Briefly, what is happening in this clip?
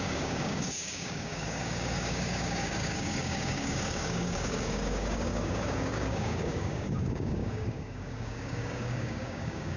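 Diesel engine of an Ikarus 280 articulated bus running at a stop, with air-brake hiss.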